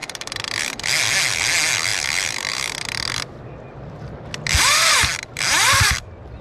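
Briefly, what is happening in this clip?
Fly reel drag buzzing in bursts as a hooked Atlantic salmon takes line: about five runs.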